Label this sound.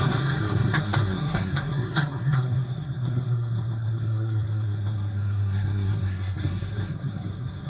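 car engine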